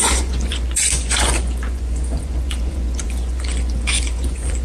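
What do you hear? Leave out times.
Instant noodles being slurped off chopsticks.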